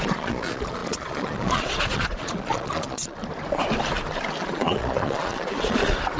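Wind buffeting the microphone over water moving around a small boat, with a few sharp ticks.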